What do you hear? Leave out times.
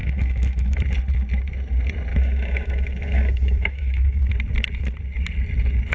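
Mountain bike riding fast down a dirt singletrack, with heavy wind rumble on the handlebar camera's microphone and frequent rattles and clacks as the bike runs over roots and bumps.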